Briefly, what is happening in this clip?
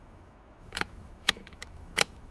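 Suppressed rimfire gunshots through a SilencerCo Sparrow 22 suppressor.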